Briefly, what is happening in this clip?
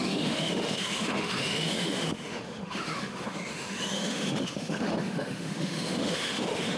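Radio-controlled monster trucks racing on a dirt track: their electric motors and gears whine, rising and falling in pitch with the throttle, over a rumble of big tyres on loose dirt.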